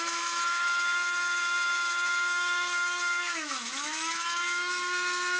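Electric blade grinder running loudly while grinding dried cannabis buds, a steady high motor whine. About three and a half seconds in its pitch dips sharply and then speeds back up.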